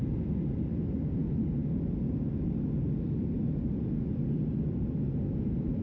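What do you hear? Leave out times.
Steady low roar inside a jet airliner's cabin at cruise: engine and airflow noise, even and unchanging throughout.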